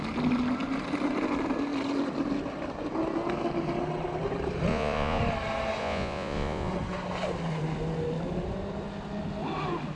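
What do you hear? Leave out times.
Electric RC speedboat running on 12S batteries, its motor whine rising and falling in pitch with throttle and passes.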